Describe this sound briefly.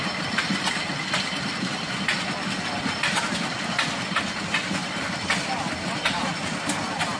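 Outdoor ambience of indistinct voices and a running engine.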